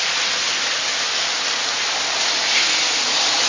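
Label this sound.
rain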